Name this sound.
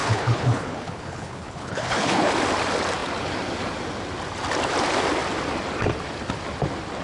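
underwater water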